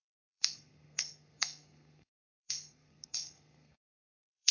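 Computer keyboard keystrokes: about six separate, faint taps at irregular intervals as keys are pressed one at a time.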